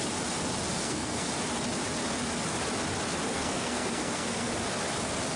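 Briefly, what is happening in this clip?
Heavy monsoon rain pouring steadily onto a station platform and train roofs.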